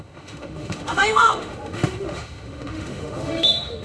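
Shouting voices of players and onlookers at a football match, with a single sharp knock about two seconds in and a brief high whistle tone near the end.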